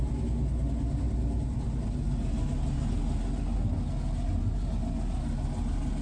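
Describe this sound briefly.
Large unsilenced petrol or diesel engines of a restored 1940s–50s motor torpedo boat running loud and steady with a deep, heavy throb.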